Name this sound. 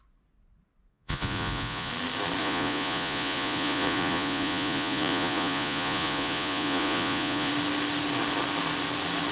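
welder and fume extractor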